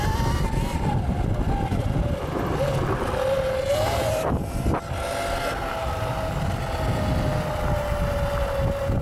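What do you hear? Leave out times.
Electric dirt bike motor whining, its pitch gliding up and down with the throttle and holding steady for long stretches, over a constant low rumble.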